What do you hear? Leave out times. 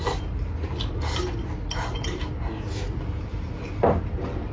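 Chopsticks clicking and scraping against a small ceramic bowl while eating from it.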